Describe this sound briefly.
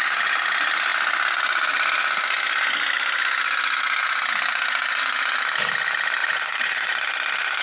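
Candle-heated pop-pop (putt-putt) toy steam boat running, its little boiler humming in a fast, steady putter as the heated water is pulsed out of the two stern tubes that drive it.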